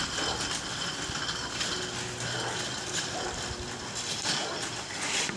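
Wire shopping cart rattling and clattering steadily as it is pushed over cracked asphalt.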